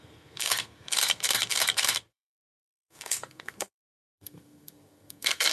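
Single-lens reflex camera shutter clicks: a single click, then a quick run of about six in a row a second or so in, some fainter clicks in the middle, and a louder pair near the end.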